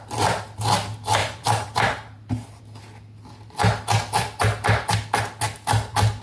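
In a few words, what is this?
knife chopping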